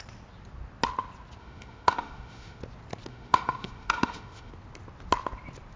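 Paddle strikes on a plastic pickleball during a rally: five sharp hits, each with a short high ring, spaced about a second apart.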